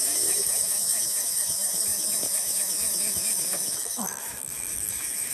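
Hardy Perfect fly reel's click check buzzing steadily as line is pulled off the spool, with a slight dip about four seconds in. It stops abruptly near the end.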